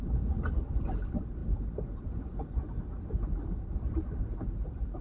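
Wind rumbling on the microphone aboard a small boat bouncing in choppy water, with a few faint scattered clicks and knocks.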